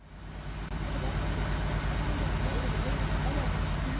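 Fire truck's diesel engine running at a steady idle, a low even throb, fading in over the first second, with faint voices of people in the background.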